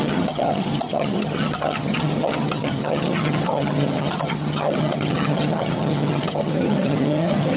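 Kitchen clatter: frequent short, sharp clinks of stainless steel bowls and utensils as fried frog legs are tossed and plated, over a steady background hiss.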